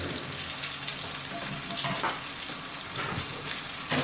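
Whole bananas sizzling steadily as they fry in melted margarine in a frying pan, with a few short sharp sounds, the loudest near the end.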